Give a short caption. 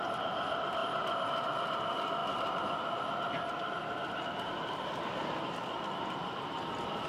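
Gauge 0 model diesel locomotive hauling coaches past: a steady running sound with several held tones over a constant background hum.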